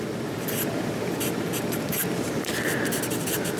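Pencil writing on paper: faint, irregular scratching strokes as a word is written out by hand, with a slightly louder tick about two seconds in.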